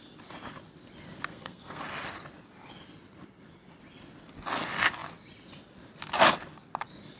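Handfuls of dry, powdery red dirt being scooped up and let fall back into a container, giving gritty rushing crumbles about one and a half, four and a half and six seconds in, the last the loudest, with a few small sharp clicks of grit between them.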